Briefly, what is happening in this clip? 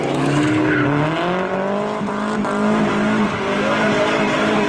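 Drift cars' engines revving hard.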